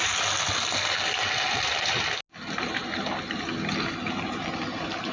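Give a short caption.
Meat cutlet patties sizzling and crackling as they fry in hot oil in a frying pan.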